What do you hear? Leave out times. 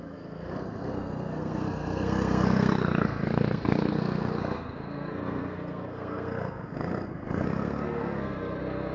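Go-kart's Predator 212 single-cylinder four-stroke engine.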